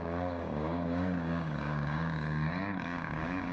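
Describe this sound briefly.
Engine and propeller of an 85-inch Extra 300 EXP aerobatic model airplane, its pitch rising and falling as the throttle changes through the manoeuvres.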